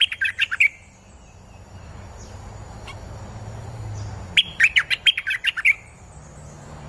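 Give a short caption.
Bulbul calls used as a decoy to lure others.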